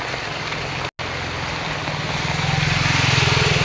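Motorcycle engine running as it rides through floodwater, growing louder as it passes close by about three seconds in, with the hiss of water sprayed up by its wheels. The sound cuts out for an instant about a second in.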